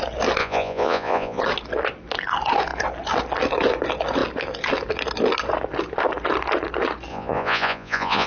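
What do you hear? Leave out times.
Close-miked crunching and chewing of a breaded Korean corn dog's crisp coating, a dense run of crunchy bites with a few short pauses.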